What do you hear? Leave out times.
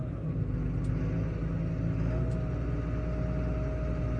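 Tractor engine heard from inside the cab, working under load as it pulls a stuck tractor and disc harrow out with a line.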